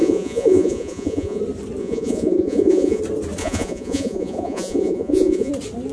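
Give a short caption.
A flock of domestic pigeons cooing continuously, many low burbling calls overlapping, with a few sharp knocks now and then.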